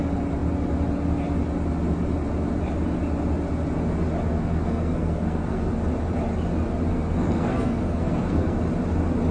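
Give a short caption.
Steady engine drone of heavy equipment, muffled through a vehicle's windshield, with a Dynapac 250 single-drum roller working just outside.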